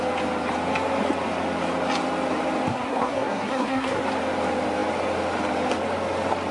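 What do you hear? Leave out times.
An engine running steadily, with scattered clicks and knocks over it.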